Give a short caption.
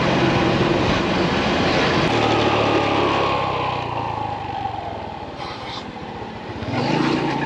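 Motor scooter riding, a steady rush of wind and engine noise with a faint whine.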